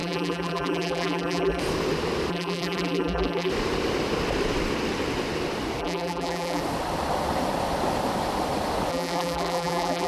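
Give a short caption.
Small mountain stream running over rocks and gravel.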